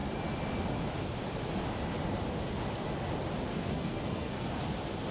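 Steady rush of wind and water from a small motorboat running at speed: wind buffeting the microphone and the wake churning, with no distinct engine tone standing out.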